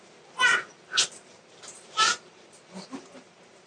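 Greeting kisses on the cheek picked up by a nearby microphone: a few short smacking sounds, the loudest a little over half a second in, and the last faint near the end.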